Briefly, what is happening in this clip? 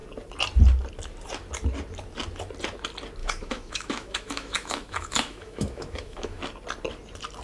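A person eating fish curry with their hands: chewing and biting, with many sharp, irregular clicking mouth sounds.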